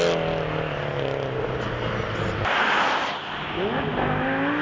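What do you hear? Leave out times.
A string of performance cars accelerating hard past one after another, engines revving up and dropping back through gear changes.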